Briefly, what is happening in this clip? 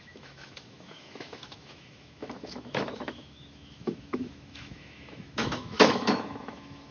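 Metal wire dish-rack parts clattering and knocking against each other and a plastic tub as they are set down.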